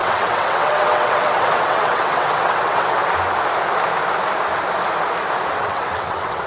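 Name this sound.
applause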